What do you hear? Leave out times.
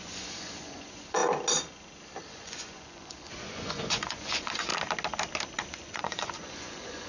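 Small steel machined parts and tools clinking and clattering as they are handled and set down on metal: scattered sharp clicks and knocks, with a few short bursts of clatter.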